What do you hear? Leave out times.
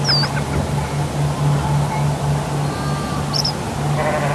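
Sparrows chirping.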